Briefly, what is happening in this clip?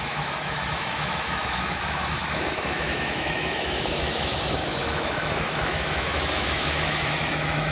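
Jet airliner engines running at idle with a steady whine and rush, over the low hum of an aircraft pushback tug.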